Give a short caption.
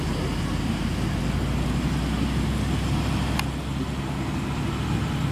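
A steady low motor drone, as from an idling engine, runs throughout.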